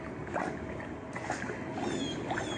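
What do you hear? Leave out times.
A Rottweiler dog-paddling through pool water: soft, irregular splashing and lapping as its legs stroke under the surface.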